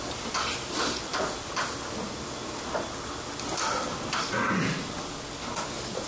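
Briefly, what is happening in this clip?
Chalk on a blackboard as an equation is written: faint, irregular taps and clicks.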